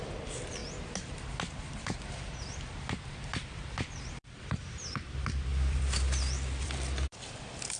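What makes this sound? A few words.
chopping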